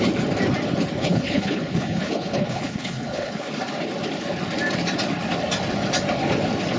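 600 mm narrow-gauge train running: a steady rumble with scattered light clicks and rattles.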